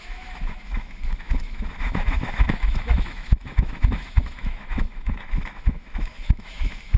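Running footsteps on a concrete floor, heard as a string of short low thumps about three times a second.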